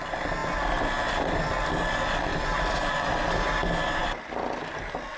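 Electric hand mixer running, its beaters churning a thick mixture in a plastic bowl: a steady motor whine that dips briefly about four and a half seconds in.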